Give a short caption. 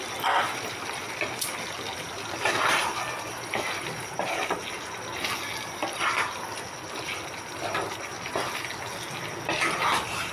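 Banana curry in thick tomato gravy bubbling softly in a non-stick pan.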